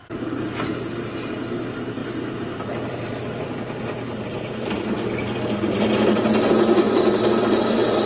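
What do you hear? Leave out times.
Three hammer blows on a punch marking the mild steel ring.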